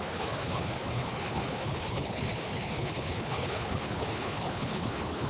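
River water rushing over rock ledges in white-water cascades at Duduma waterfall, a steady, unbroken rush.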